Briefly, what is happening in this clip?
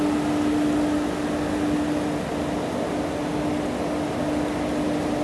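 A banker set of WAG-7 electric locomotives running past: a steady mechanical hum with one held tone that breaks off briefly a couple of times, over a constant rushing noise of the locomotives and rain.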